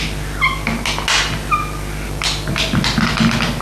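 Marker squeaking and scratching on a glass lightboard as hatching strokes are drawn: two short squeaks in the first two seconds, then a run of quick strokes.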